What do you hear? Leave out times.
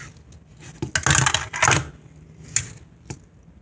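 Tech Deck fingerboard clacking and scraping on a tabletop mat.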